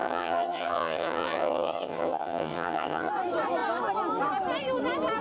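Several women crying out and lamenting at once in grief, their overlapping voices rising and falling in long, high, wavering wails over chatter.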